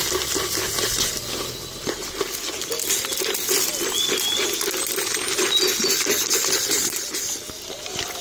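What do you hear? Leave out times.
Wooden stick stirring a boiling chicken curry in a clay pot. Many short clicks and knocks of the stick against the pot ride over the steady bubbling of the liquid.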